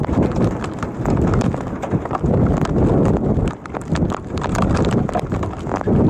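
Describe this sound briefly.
Gusty storm wind buffeting the microphone.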